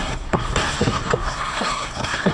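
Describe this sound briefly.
Small electric RC rock crawler driving over loose river stones: its motor and gears whir in uneven surges as the throttle comes and goes, with the clicks and knocks of tyres and chassis against the rocks.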